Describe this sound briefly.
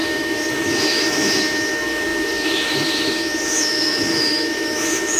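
Rainbow vacuum cleaner running steadily with its shampooer attachment on the wand, a wavering high hiss of rushing air over the motor hum.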